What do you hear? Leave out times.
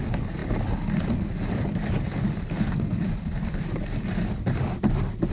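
Wind buffeting the microphone and ski-type sled runners scraping and rattling over packed snow on a fast downhill run.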